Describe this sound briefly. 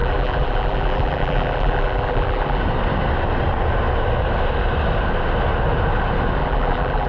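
A 13 hp rental kart's engine running flat out, heard loud and close from on board, its pitch drifting gently up and down as the kart laps.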